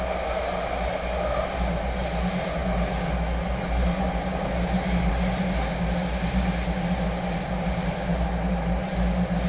Zhonghe-Xinlu Line, Taipei City, Taiwan - Take in the MRT
3 November, ~08:00